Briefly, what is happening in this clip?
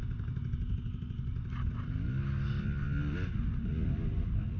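Dirt bike engines running.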